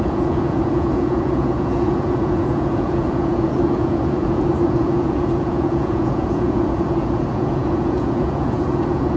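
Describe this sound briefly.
Steady cabin drone of a Boeing 737 MAX 8 in flight, heard at a window seat beside its CFM LEAP-1B engine: engine and airflow noise with a constant low hum.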